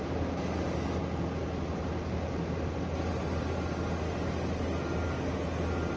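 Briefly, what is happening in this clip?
Diesel engine of a CAT PM-102 asphalt cold planer running steadily, a loud even hum with no change in speed.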